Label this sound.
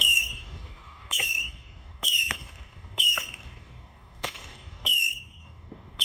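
firework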